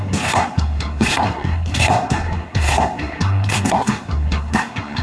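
Kitchen knife chopping an onion on a wooden cutting board: sharp knocks of the blade hitting the board, slow and spaced about one a second.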